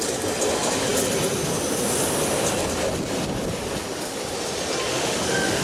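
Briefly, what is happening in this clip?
Electric regional passenger train passing close by, its coaches' wheels rumbling over the track.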